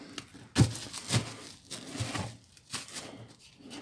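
A folded paper note being handled and unfolded: a series of short paper rustles and crinkles.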